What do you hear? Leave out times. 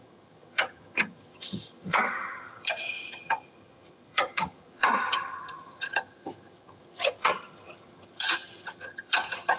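Irregular metallic clinks, clicks and knocks of hand tools and hardware on a lathe's motor mounting plate, with a few short rattles, as its nuts and bolts are worked loose.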